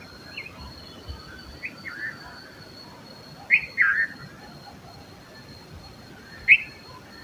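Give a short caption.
Red-vented bulbuls chirping: short, sharp calls given in irregular bursts, over a faint steady high-pitched whine.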